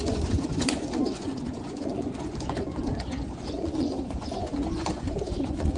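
A flock of young racing pigeons cooing continuously, a low wavering murmur of overlapping coos, with a few sharp clicks in between.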